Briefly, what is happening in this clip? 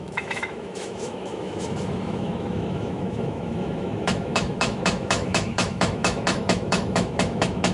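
Hand hammer striking a hot 80CrV2 steel blade on a 66 lb cast steel anvil while drawing out the blade. A few spaced blows come first.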